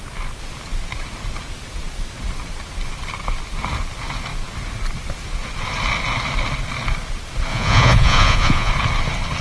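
Spinning reel being worked by hand, giving a faint whir from about five and a half seconds in. A sudden thump about eight seconds in is the loudest sound, with a few small ticks before the whir.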